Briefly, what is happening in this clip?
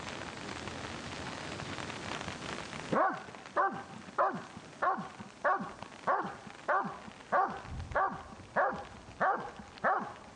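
German Shepherd Dog barking steadily at the blind, in the hold and bark of the Schutzhund/IPO protection phase: the dog has found the hidden helper and is guarding him.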